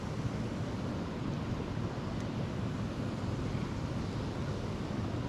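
Steady rushing outdoor background noise, an even hiss with no distinct events.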